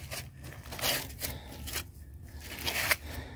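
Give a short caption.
Hands working in mud and shallow water to bed a trap: irregular splashes, scrapes and rustles.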